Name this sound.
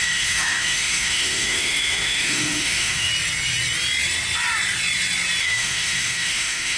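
toy helicopter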